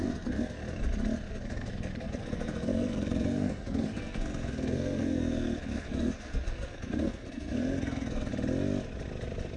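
Dirt bike engine revving in short bursts as the throttle is worked on a rough trail, its pitch climbing and dropping again about once a second, with the bike clattering over the ground. Near the end the revs settle lower.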